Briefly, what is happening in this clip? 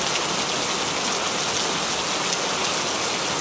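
Steady rain: an even hiss with the ticks of single drops mixed in.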